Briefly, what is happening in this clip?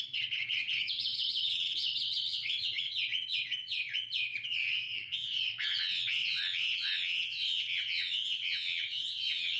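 Chinese hwamei (Garrulax canorus) singing an almost continuous run of fast, varied whistled phrases.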